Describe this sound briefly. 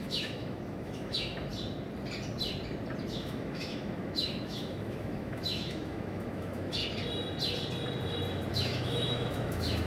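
Eurasian tree sparrows chirping.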